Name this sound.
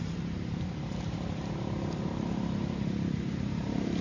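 vehicle engine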